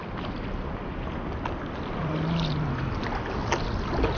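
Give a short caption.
Paddling on a river: flowing water and wind on the microphone, with a few paddle splashes.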